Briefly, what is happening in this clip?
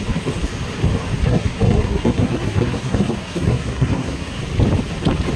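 Wind buffeting the microphone at the open door of a moving passenger train, in uneven gusts, over the low rumble of the coach running along the track.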